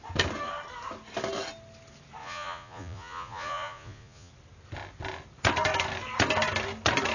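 A cleaver chopping a fish head on a wooden chopping board: a quick run of sharp chops in the second half, the loudest sounds here. Poultry call repeatedly in the background, mostly in the first half.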